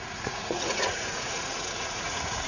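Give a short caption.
Onion-tomato masala frying in oil in a clay pot as crumbled steamed millet puttu is stirred in: a steady sizzle.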